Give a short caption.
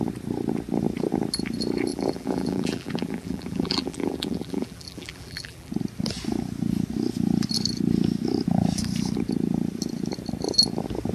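Ten-week-old kitten purring steadily in a low pulsing rumble.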